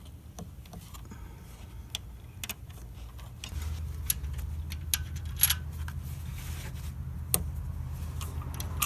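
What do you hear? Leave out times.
Scattered light metallic clinks and taps as a camshaft bearing cap and its bolts are set in place by hand on a Toyota 5S-FE engine's cylinder head.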